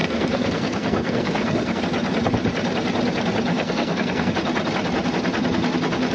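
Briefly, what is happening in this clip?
A 1911 Stanley Steamer under way: its two-cylinder steam engine runs in a fast, even patter of beats with steam hiss and road noise.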